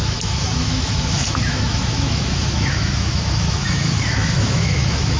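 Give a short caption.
Outdoor background noise: a steady low rumble.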